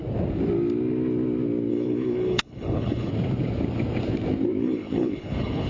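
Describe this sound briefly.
Yamaha Blaster ATV's single-cylinder two-stroke engine being ridden hard, its pitch climbing again and again as it revs up and dropping back between climbs.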